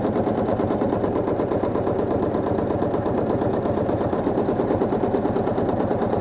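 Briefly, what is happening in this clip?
Quilting machine stitching at a steady fast rate during free-motion quilting, a rapid even chatter of needle strokes.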